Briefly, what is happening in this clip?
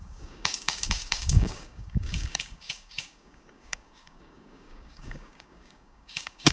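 Airsoft gun firing single shots.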